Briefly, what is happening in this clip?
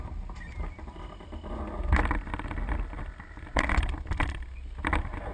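A 1-meter RC Soling model sailboat's hull being lifted out of the water and carried.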